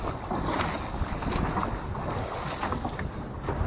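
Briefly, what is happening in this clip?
Wind on the microphone and sea water washing against the hull of a small wooden outrigger boat. A few knocks on the boat.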